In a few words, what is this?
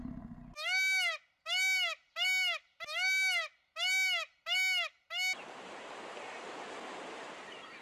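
animals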